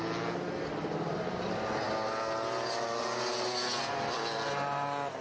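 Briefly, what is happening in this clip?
Several racing scooter engines revving and passing, their overlapping whines rising and falling in pitch as they brake and accelerate through the corners.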